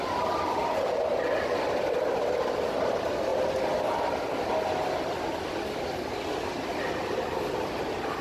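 Steady background hubbub of a crowd: an even wash of noise with faint, indistinct snatches of voices, a little louder a second or so in.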